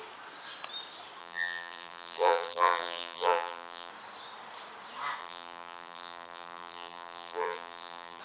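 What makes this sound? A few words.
dog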